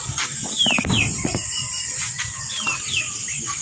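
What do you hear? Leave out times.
Background birds and insects.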